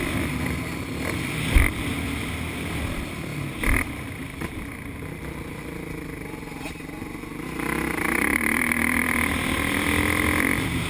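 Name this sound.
dirt bike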